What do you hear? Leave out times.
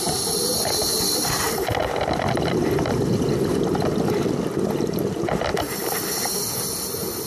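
Scuba breathing through a regulator underwater.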